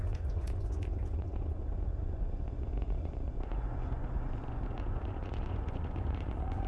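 Rocket engine noise from a Falcon Heavy's 27 Merlin 1D engines in ascent: a steady low rumble with scattered crackles. Near the end a crowd begins cheering.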